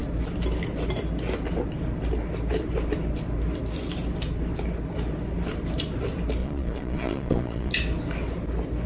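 Close-up chewing and wet mouth clicks of a person eating rice and vegetables by hand, with scattered short crisp snaps, over a steady low hum.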